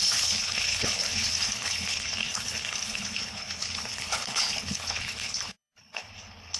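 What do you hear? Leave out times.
Whole boiled, peeled eggs frying in hot oil in a wok: a loud, steady sizzle with sharp pops of spitting oil.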